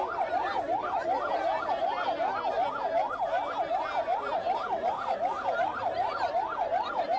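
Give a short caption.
A siren sounding in a fast yelp.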